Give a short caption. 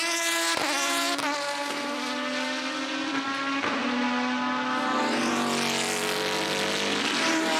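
Open-exhaust V12 racing car engines, among them the 2012 Aston Martin V12 Vantage GT3, accelerating hard out of a corner: the loud engine note climbs and drops back at each upshift, several times over.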